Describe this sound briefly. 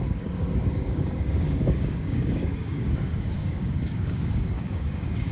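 Freight train rolling past with a steady low rumble, and wind buffeting the microphone.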